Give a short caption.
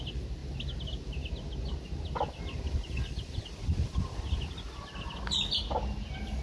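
Domestic chicks peeping: a steady stream of short, high, falling peeps.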